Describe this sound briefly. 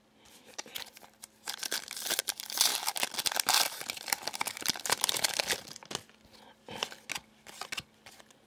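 Trading cards being handled.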